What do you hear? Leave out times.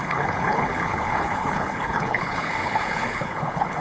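Muffled underwater rushing heard through a GoPro's waterproof housing.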